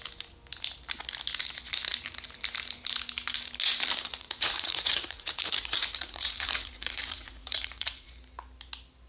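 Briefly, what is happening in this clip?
Plastic wrapping crinkling and tearing as it is worked off a small camera battery by hand: irregular crackles.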